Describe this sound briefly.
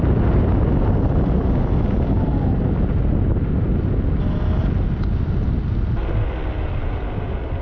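Wind buffeting the microphone, together with tyre and road rumble, on a camera mounted on an electric scooter riding at speed.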